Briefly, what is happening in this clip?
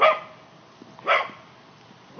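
Cocker spaniel barking in short, sharp barks.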